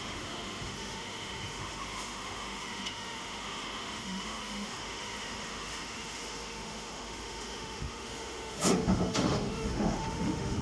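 Hydraulic straw baler running with a steady mechanical hum; about eight and a half seconds in, a loud burst of rattling and clattering starts and keeps going.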